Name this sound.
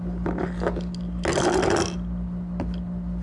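toy rattle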